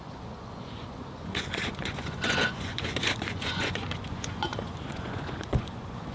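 Crinkling and tearing of a foil-lined coffee bag as it is handled and slit open across the top with a knife. One sharp knock about two-thirds of the way through, as the knife point is driven into a wooden stump.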